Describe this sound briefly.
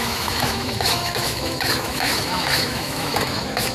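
Metal wok spatula stirring and scraping around a wok, with repeated sharp clicks against the pan, over the steady sizzle of petai beans frying in sambal chili paste.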